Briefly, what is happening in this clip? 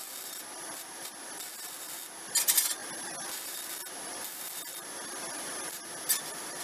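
Metalworking on a steel square-tube frame: a steady noisy hiss with about half a dozen sharp metal knocks.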